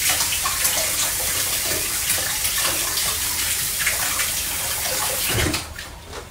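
Kitchen faucet running in a steady stream, shut off about five and a half seconds in.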